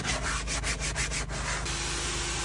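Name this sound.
scrub brush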